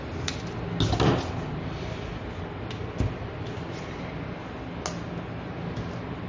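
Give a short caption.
Craft paint bottles and supplies handled on a tabletop: a few scattered light taps and knocks.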